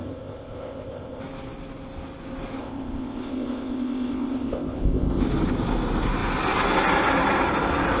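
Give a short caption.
Automatic car wash heard from inside the car. A steady hum comes first.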